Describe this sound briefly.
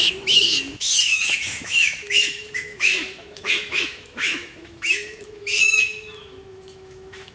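Long-tailed macaques screeching.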